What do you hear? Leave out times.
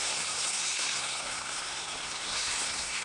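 Large piece of meat sizzling and spitting in a hot cast-iron Dutch oven over an open fire, a loud steady sizzle with fine crackles.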